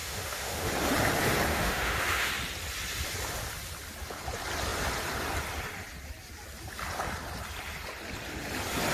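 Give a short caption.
Small sea waves washing onto a pebble beach.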